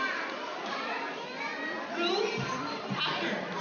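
Many children chattering at once in a large hall, a steady mixed babble of young voices, with one brief louder, higher voice about three seconds in.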